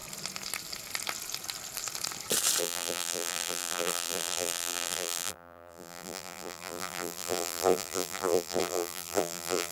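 Sliced shallots, green chillies and curry leaves frying in hot oil in an aluminium pan, crackling. A loud sizzle starts about two seconds in and cuts off suddenly some three seconds later. Then a metal spoon stirs and scrapes the pan in a run of quick strokes.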